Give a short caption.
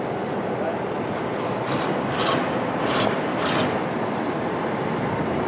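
Old Studebaker pickup truck driving slowly, its engine running with a steady sound.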